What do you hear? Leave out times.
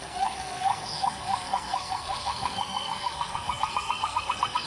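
Rainforest ambience.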